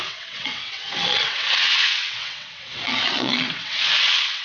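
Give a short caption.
Chicken and tomatoes sizzling in oil in a metal karahi while a metal ladle stirs them.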